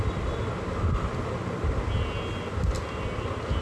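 Water pouring into the drum of a Haier top-loading washing machine as it fills, a steady rushing, with a couple of low thumps.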